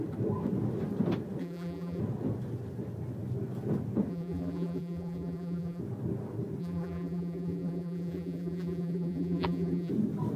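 Moving train heard from inside the passenger carriage: a steady low rumble, with a few sharp clicks, the sharpest near the end.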